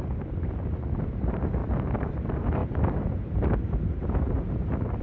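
Wind buffeting the microphone while riding a Honda PCX 160 scooter at a steady cruise, with the scooter's running and road noise underneath as a steady low rumble.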